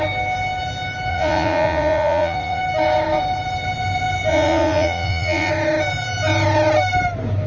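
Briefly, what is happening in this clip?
Diesel locomotive horn sounded in a long series of short, chord-like blasts that grow louder as the train approaches.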